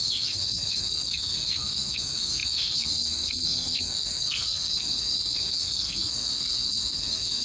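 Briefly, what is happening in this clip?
Steady, high-pitched chorus of insects, with many brief faint chirps scattered through it.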